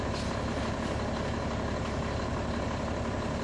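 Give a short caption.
Caterpillar C13 diesel engine of a NABI 40-foot transit bus idling steadily, heard from inside the bus near the rear, with a few faint clicks.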